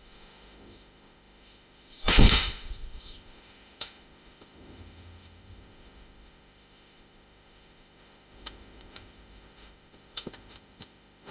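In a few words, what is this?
air rifle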